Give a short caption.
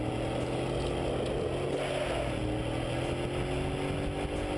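2000 Dodge Dakota's 4.7-litre Magnum V8 exhaust under acceleration.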